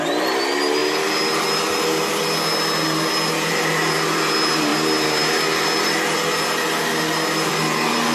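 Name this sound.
vacuum cleaner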